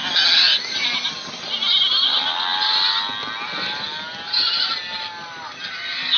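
Recorded goat and sheep bleats played through small speakers in sound-fitted model livestock wagons, several calls overlapping one after another.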